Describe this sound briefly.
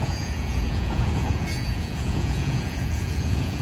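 Freight cars of a BNSF manifest train rolling past on the rails: a loud, steady rumble and clatter of steel wheels, with some high wheel squeal.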